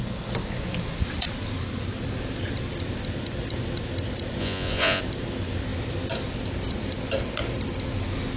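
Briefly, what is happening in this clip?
Metal feeding tongs clicking and tapping at irregular moments while a water dragon is hand-fed, over a faint, fast, even ticking.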